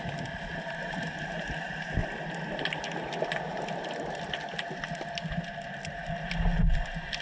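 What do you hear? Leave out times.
Underwater sound of the sea picked up by a submerged camera: a steady hiss flecked with faint crackling clicks.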